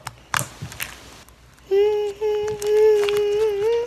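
A few sharp clicks in the first second and a half, then a girl humming one steady note with slight wavers from about two seconds in.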